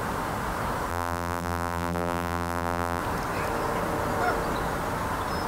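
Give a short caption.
Steady low outdoor rumble.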